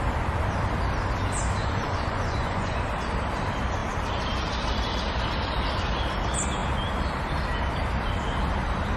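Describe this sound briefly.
Outdoor ambience.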